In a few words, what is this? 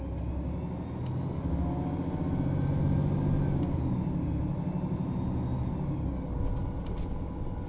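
bus engine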